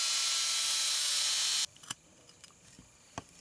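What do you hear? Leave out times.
Makita angle grinder grinding rust off the cast-iron body of an antique charcoal iron.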